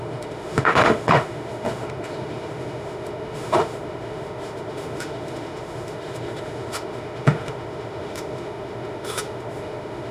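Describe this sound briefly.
Sharp clicks of small hand work on a loudspeaker voice coil's magnet-wire leads while the varnish is being cleaned off them.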